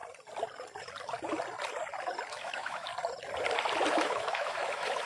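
Shallow river water trickling and splashing, full of small clicks and splashes, growing louder about three seconds in.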